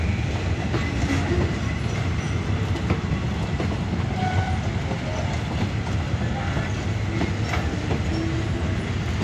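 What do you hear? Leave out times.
Passenger coaches rolling slowly past over pointwork, wheels running on the rails with scattered short flange squeals.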